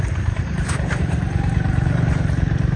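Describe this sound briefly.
A small engine runs steadily throughout, low and continuous.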